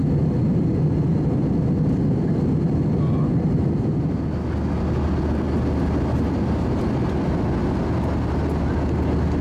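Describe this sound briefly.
Airbus A321-200 cabin noise in flight: a steady roar of engines and rushing air, mostly low-pitched.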